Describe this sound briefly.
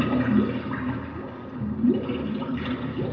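Recorded water sounds, drips and bubbling with many quick rising plinks, played loud over an arena's loudspeakers as the backing track for a group routine.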